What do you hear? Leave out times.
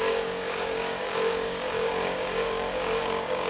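Handheld percussion massage gun running steadily, a continuous motor hum with a rapid hammering as its head is pressed into the hip muscles.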